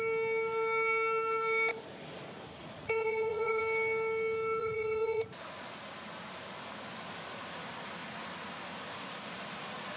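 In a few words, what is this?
ferry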